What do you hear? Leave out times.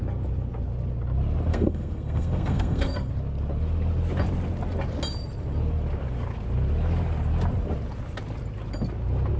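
Toyota 4Runner's engine labouring at crawling speed over a rocky trail, with sharp knocks and clunks as the tyres and suspension go over rocks.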